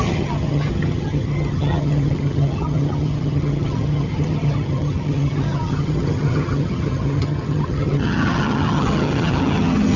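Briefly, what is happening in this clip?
Urban street traffic.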